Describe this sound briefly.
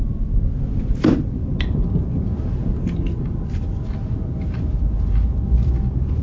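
Small clicks and taps of chopsticks and tableware at a meal.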